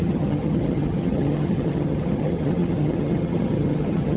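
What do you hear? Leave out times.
Steady cabin noise inside an Airbus A320neo on approach: the low, even rumble of its Pratt & Whitney PW1100G geared turbofan engines and the airflow over the fuselage, heard from a window seat over the wing.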